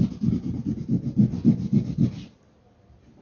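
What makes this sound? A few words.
crayon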